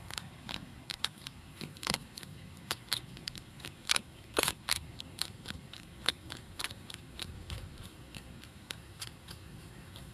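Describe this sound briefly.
Hedgehog chewing hard dog biscuits.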